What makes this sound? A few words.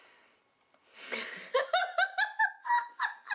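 laughter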